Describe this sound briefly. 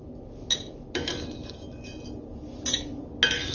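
A wooden spatula stirs dark-roasted coffee beans around a small cast iron skillet during a pan roast.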